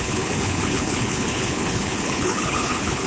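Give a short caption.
Fountain jets splashing and spraying steadily as an even rushing hiss.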